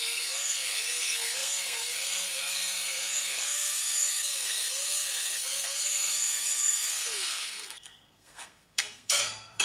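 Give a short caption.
Angle grinder cutting steel held in a bench vise, its whine dipping in pitch again and again as the disc bites.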